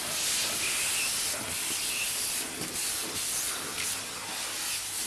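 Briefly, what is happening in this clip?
Vacuum cleaner running with a loud rushing hiss.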